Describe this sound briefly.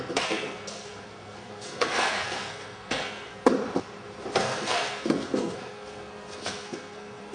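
Irregular thuds and slaps of footwork stamping on the mat and hands striking and blocking during a knife-disarm drill, about a dozen sudden knocks with a short echo after each, over a steady low hum.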